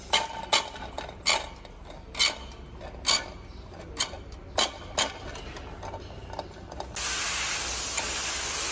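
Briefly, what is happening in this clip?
Hand-lever diesel injector nozzle tester being pumped on a pump-line nozzle.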